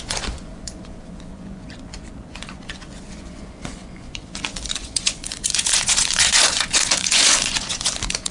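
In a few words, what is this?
foil wrapper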